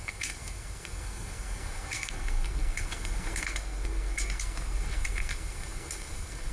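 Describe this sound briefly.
Dog's toenails being cut with a hand-held ZAN pet nail clipper.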